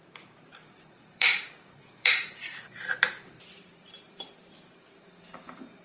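A kitchen knife slicing through a block of acorn jelly and knocking down onto the cutting board, with two sharp knocks about a second and a half and two seconds in and a quick run of smaller clicks after them. Later, a few faint light taps and rustles as fresh crown daisy greens are laid on a ceramic plate.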